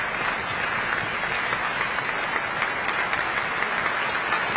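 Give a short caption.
Concert hall audience applauding steadily, a dense, even clapping that keeps going without a break.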